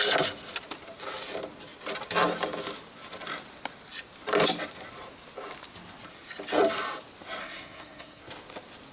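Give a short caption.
Steady high-pitched insect trill, with scattered soft clicks and knocks.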